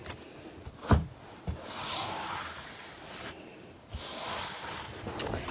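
A tarot deck being handled: a couple of soft taps, then two quiet sliding swishes of cards, the last as the deck is spread out in a fan across a mat.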